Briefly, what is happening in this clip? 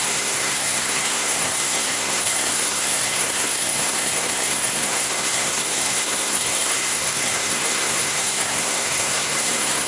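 Garrett GTCP85 auxiliary power unit, a small gas turbine, running steadily at speed and driving its alternator: a continuous rush of air with a steady high whine.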